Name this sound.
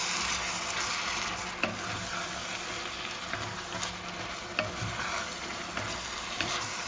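sizzling food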